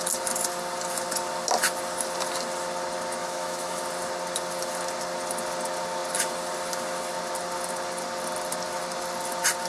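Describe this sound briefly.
Carving knife and hook knife shaving a wooden spoon by hand.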